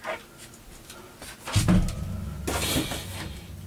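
Handling noise: a sharp knock about two seconds in as the plastic Bat-Pod collectible model is set down on the tabletop, then a brief rustle of the paper instruction sheet being picked up.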